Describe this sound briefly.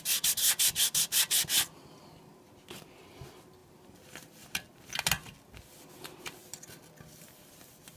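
Hand wet-sanding of an aluminum model-train passenger car body with 800-grit wet/dry sandpaper.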